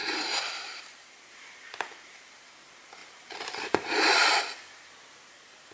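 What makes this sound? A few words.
cross-stitch thread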